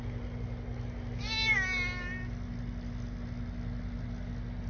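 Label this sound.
cat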